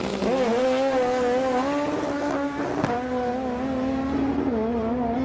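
Drag-racing car engine held at high, slightly wavering revs after rising about half a second in, with one sharp crack about three seconds in.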